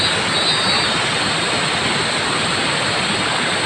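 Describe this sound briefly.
Steady rushing noise of flowing river water, even throughout.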